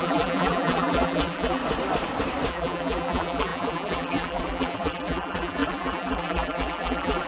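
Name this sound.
sugarcane crusher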